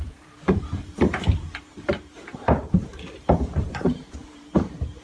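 Dull knocks and thumps of footsteps and a baby's hands and knees climbing carpeted stairs: about a dozen uneven knocks, roughly one every half second to second, over a faint steady hum.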